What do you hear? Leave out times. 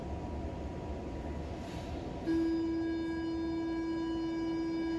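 Brasília Metro series 1000 electric train running through a tunnel, heard from inside the car.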